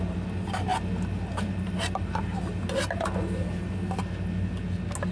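A metal spoon scraping inside a tin can of sweetened condensed milk to work the thick milk out, in short irregular scrapes and taps, over a steady low hum.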